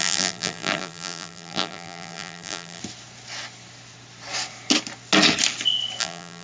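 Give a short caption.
Hands handling a strip of elastic and a tape measure on a cutting mat: soft rustles and light taps.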